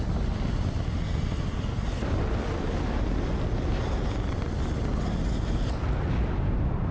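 F/A-18 Super Hornet's twin jet engines in full afterburner for a carrier catapult launch: a loud, steady roar, with a thin high whine climbing in pitch about halfway through.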